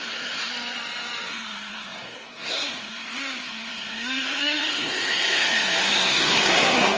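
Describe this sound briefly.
Small two-stroke nitro engine (Thunder Tiger Pro-18BXS) of a 1/10 RC monster truck being driven, its high buzzing note rising and falling over and over as the throttle is opened and closed. It is loudest in several short spells as the truck passes close.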